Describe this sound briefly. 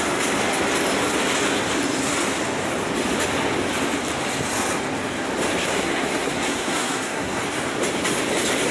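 Double-stack intermodal freight train passing close by: the steady noise of steel wheels rolling on the rails as the loaded well cars go by.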